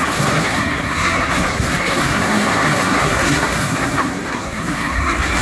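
Ocean waves washing onto a shore: a steady, even rush of surf over a low rumble, with no distinct events.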